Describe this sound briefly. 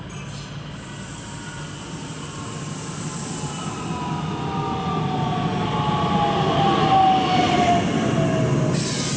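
Bombardier Talent 2 (class 442) electric multiple unit pulling in and braking to a stop at the platform.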